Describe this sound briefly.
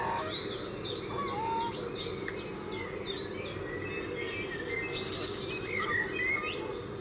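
Many birds calling, a dense mix of short chirps, quick up-and-down notes and squawks, over a steady low hum.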